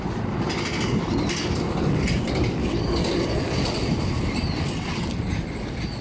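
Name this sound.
road traffic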